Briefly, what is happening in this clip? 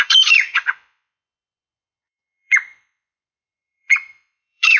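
Grey francolin calling.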